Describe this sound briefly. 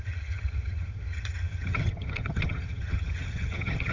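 Skis running downhill through fresh snow: a continuous hiss that swells and eases with the turns, over low wind buffeting on the camera's microphone, with a few sharp clicks and knocks from the skis and poles.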